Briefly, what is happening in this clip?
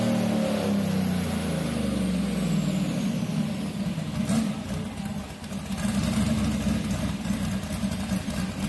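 Fox-body Mustang's turbocharged 408 V8 at wide-open throttle on a chassis dyno, in a pull made without boost.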